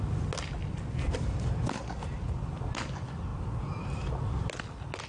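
Five sharp smacks at uneven intervals, the last two close together near the end, over a steady low background rumble.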